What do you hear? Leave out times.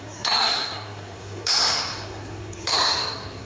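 Sledgehammer striking the steel splitting wedges set in a row of drilled holes along a granite block.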